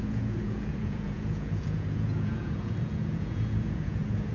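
Steady low rumble of motor-vehicle engine noise with a constant low hum, unchanging throughout.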